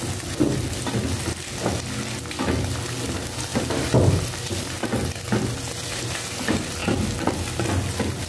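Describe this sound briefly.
Eggs sizzling in hot oil in a frying pan, a steady hiss, while a wooden spatula scrapes the pan and breaks them up in repeated short strokes.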